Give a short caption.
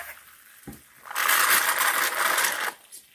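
A turkey baster sucking grease from a skillet of browned ground beef.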